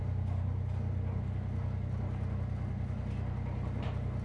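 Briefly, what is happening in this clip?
Small diesel engine of a Yanmar mini-excavator running steadily, still cold after a cold start, while the hydraulics work the boom and bucket.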